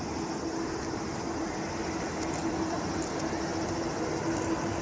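Airbus A380-861's four Engine Alliance GP7200 turbofans at approach power: a steady jet roar with a held hum, growing slowly louder as the airliner comes in to land.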